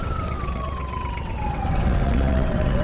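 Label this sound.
siren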